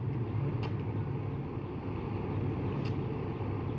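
Arc welder's arc crackling and buzzing as the rod is dabbed against aluminium to heat and melt it, over a steady low hum. There are a few sharper cracks near the start, about a second in and around three seconds.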